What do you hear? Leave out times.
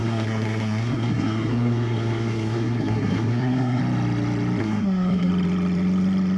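Supercar engine running at a steady speed with one even note.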